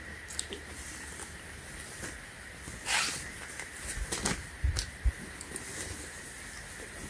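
Soft rustling of a cotton T-shirt and its plastic packaging being handled and unfolded. There is a brief louder rustle at the start, then scattered faint rustles and light ticks.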